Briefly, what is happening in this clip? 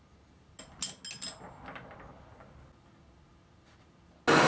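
Old 1K62 metal lathe running and turning steel, a steady machine noise with a few steady tones.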